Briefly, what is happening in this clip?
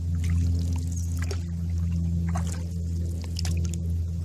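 Water dripping and sloshing around a canoe being paddled, in scattered small drips and splashes, over a steady low hum.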